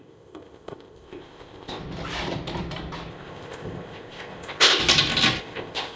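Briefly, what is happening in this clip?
Workshop clatter.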